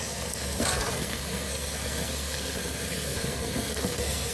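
Chicken deep-frying in a large stainless steel stockpot of hot oil: a steady bubbling sizzle, over the low steady rumble of the propane burner beneath the pot.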